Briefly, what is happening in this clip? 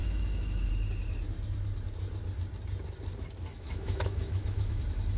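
Land Rover petrol engine running rough with a heavy misfire, unable to settle into an even tick-over; it sounds really sick, more like a tractor than a car.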